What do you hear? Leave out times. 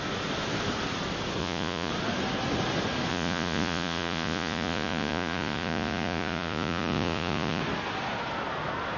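Bixler 3's electric motor and pusher propeller whining over steady wind rush on the onboard microphone.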